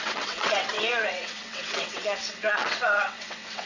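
Indistinct, high-pitched voices talking in a room, in two short stretches, over a steady faint hum.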